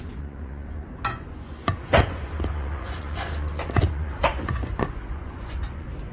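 Scattered clicks and knocks of kitchenware being handled during food preparation, the loudest about two seconds in, over a low steady rumble.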